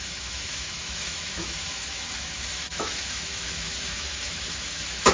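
Onion, garlic, carrot and shredded cabbage sizzling in canola oil in a frying pan while being stirred with a wooden spatula. Near the end there are several quick, sharp knocks.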